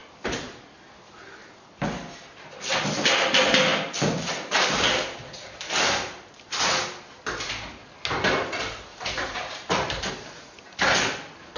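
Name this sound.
plastering trowel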